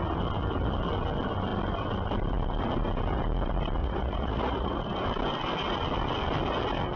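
Loud, steady rushing noise of a vehicle on the road, picked up by a dashcam, with a thin steady high whine over it.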